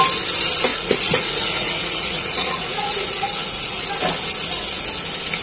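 Sliced onions sizzling steadily in hot oil in an aluminium pressure cooker as they are stirred with a steel ladle, being fried until golden. A few short scrapes of the ladle against the pot come in the first second and a half and once more after about four seconds.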